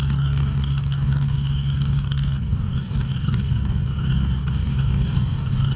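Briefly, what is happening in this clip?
Ultralight aircraft's engine droning steadily in flight, with wind rushing past the cockpit. The engine note shifts slightly a few times as the power changes.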